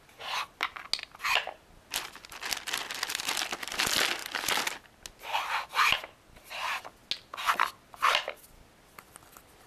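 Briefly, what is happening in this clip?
Blocks of a Nina Ottosson Dog Brick plastic puzzle toy scraping along their tracks in irregular bursts, with sharp clicks and knocks, as a dog pushes them aside to get at hidden treats.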